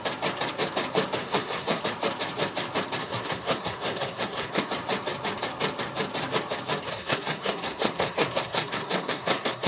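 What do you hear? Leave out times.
Rabbits chewing fresh green stalks: a fast, steady crunching that goes on without a break.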